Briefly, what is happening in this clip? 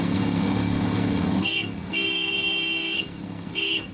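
1974 Toyota Corolla's four-cylinder engine running steadily on its first run in about 25 years.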